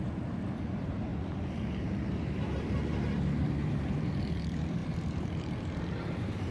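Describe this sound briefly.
Road traffic: vehicle engines running and passing.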